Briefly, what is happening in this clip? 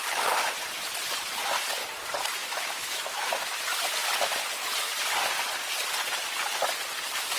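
Sea waves washing and splashing against shoreline rocks, with wind buffeting the microphone.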